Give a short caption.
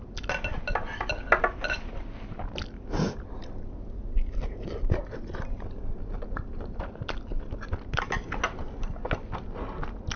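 Close-miked chewing with crisp crunching bites.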